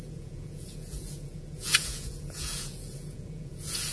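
Soft breaths through the nose, a faint hiss every second or two, over a low steady hum inside a car cabin.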